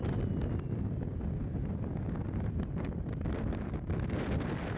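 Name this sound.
wind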